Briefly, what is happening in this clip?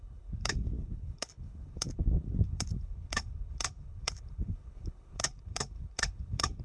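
A BB gun fired shot after shot as fast as it can be worked, some thirty sharp cracks.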